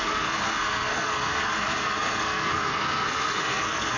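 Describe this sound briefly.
Handheld jeweller's gas torch burning with a steady hiss. Its flame is held on a copper heart to heat it for sweat-soldering a silver bezel.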